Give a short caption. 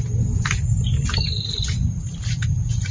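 Steady high-pitched shrilling of insects such as crickets, with a few short bird chirps.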